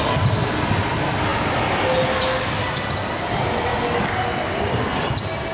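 Youth basketball game on a wooden indoor court: the ball bouncing on the hardwood amid the steady, echoing din of players moving in a large hall.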